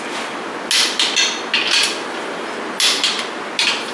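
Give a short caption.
A torque wrench ratcheting on the main bearing cap bolts of a 440 Mopar big-block as they are tightened in stages toward 85 foot-pounds.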